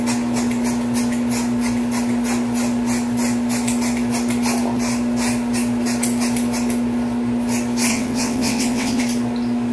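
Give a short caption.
Scissors snipping repeatedly through a thick dreadlock at the scalp.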